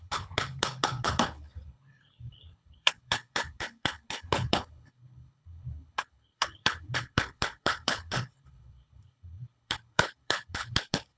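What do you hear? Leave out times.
A wood chisel being driven into a drilled-out mortise with rapid sharp blows, chopping out the waste wood.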